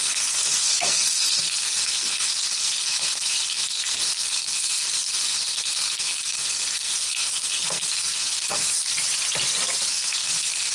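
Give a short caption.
Sliced red onion and garlic sizzling in hot oil in a nonstick frying pan, stirred with a wooden spatula that knocks and scrapes against the pan now and then.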